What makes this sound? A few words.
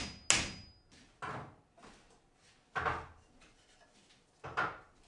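handsaw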